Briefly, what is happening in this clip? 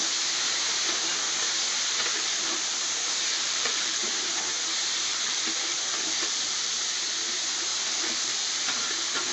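Whole scotch bonnet peppers frying in hot oil in a large metal pot, a loud steady sizzling hiss.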